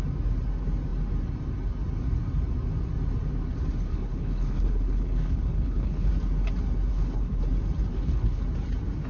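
Steady low rumble of a car driving on a rough, patched country road, heard from inside the cabin: engine and tyre noise with a few faint small rattles.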